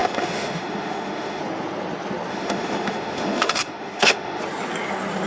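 Steady outdoor background hiss, broken a little past three seconds in by a quick cluster of sharp clicks and one louder click about half a second later.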